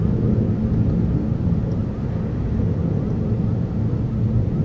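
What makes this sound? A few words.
thunder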